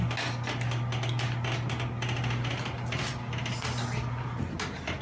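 Electric dental chair's motor humming steadily as it raises the patient upright, cutting off near the end. Several sharp clicks and taps sound over it.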